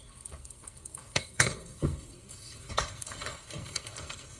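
Butter sizzling in a pan under a flour tortilla while cooked ground beef is spooned onto it. Several sharp clicks and scrapes of the utensil against the pan, the loudest about one and a half seconds in.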